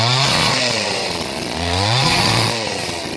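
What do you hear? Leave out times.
Petrol chainsaw pull-started.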